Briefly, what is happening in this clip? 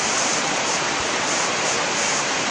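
Steady rushing of flowing water, an even hiss with no breaks.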